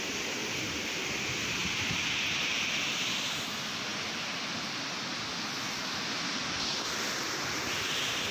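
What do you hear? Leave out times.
Cyclone wind and rain: a loud, steady rushing noise, with wind buffeting the microphone.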